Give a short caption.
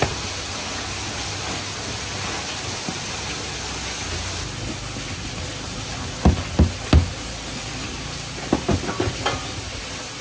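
Two sharp knocks.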